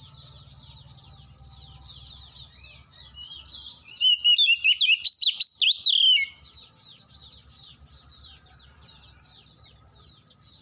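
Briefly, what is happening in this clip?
Oriental magpie-robin singing.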